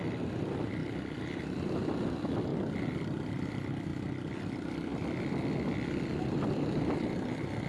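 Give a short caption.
Small motorcycle engines running steadily at riding speed, with wind and road noise.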